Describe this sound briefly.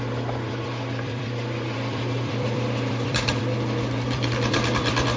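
Power drill turning a 7/8-inch Forstner bit and boring all the way through a wooden mallet-head blank.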